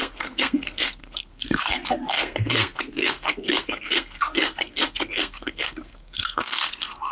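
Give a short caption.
A person chewing and biting crisp, crunchy food, with dense crackly crunches coming in bouts and brief pauses between them.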